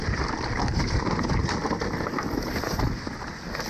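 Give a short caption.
Mountain bike descending fast on a wet, leaf-covered dirt trail: a steady rumble of the tyres rolling over leaves and dirt.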